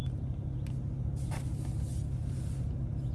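Steady low rumble of a vehicle's engine and road noise heard inside the cab, with a soft hiss lasting about a second near the middle and a few faint clicks.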